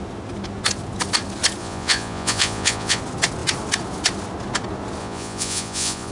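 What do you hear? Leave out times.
A cordless power tool cutting into Banksia rose stems: two short bursts.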